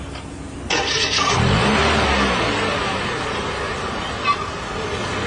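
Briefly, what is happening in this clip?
A car engine revving, its pitch rising and falling, in sections that start and stop abruptly, with quieter engine running between them.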